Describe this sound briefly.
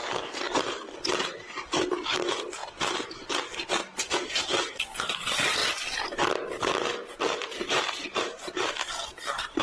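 Close-up biting and chewing of fluffy, dry frozen ice, a dense run of crisp crunching and crackling.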